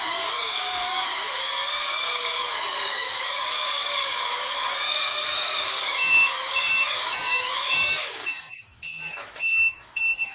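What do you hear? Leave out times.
Electric RC truck motor whining at speed, its pitch wavering as it spins donuts on wet concrete.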